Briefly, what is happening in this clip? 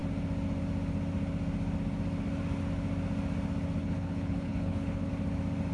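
Underfloor Cummins diesel engine of a British Rail Class 150 Sprinter running under power as the train moves, heard inside the carriage.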